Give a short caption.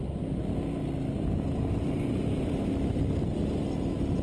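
Dual-sport motorcycle engine running under way as the bike is ridden.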